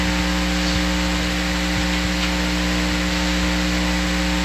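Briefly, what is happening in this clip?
Steady electrical hum made up of several constant tones over a low hiss.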